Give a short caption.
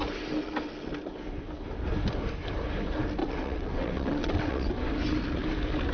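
Mountain bike ridden along a dirt singletrack trail: a steady hum from the rolling bike, many small clicks and rattles from the bike over the ground, and heavy wind rumble on the microphone.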